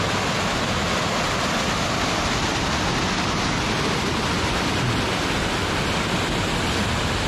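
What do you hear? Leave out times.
Steady, even rushing noise with no pitch or rhythm, holding at much the same level throughout.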